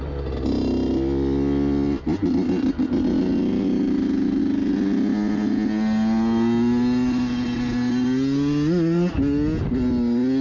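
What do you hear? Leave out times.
A 2006 Honda CR85's 85 cc two-stroke single-cylinder engine being ridden and revved.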